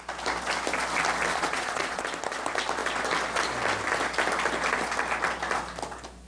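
Audience applause: many hands clapping in a hall. It starts suddenly and dies away near the end.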